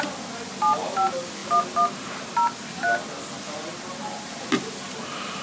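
iPhone dial-pad key tones as a phone number is keyed in: nine short two-tone beeps, three in quick succession and then six more spaced out over the next three seconds. A single sharp click follows about four and a half seconds in.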